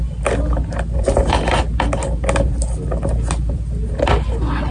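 Small clicks and rustles of a leather handbag and its strap being handled, with one sharper click about four seconds in, over a low steady room hum.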